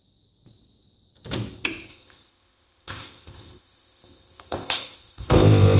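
Metal clunks and clicks as the gear levers and selector knob of a Hercus lathe's quick-change gearbox are shifted, five or so separate knocks. About five and a half seconds in, the lathe's motor starts and runs with a steady, loud hum.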